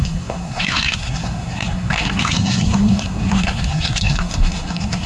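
Small splashes, drips and trickles of water in an ice-fishing hole as fishing line is handled by hand at the hole, in irregular crackly bursts over a steady low hum.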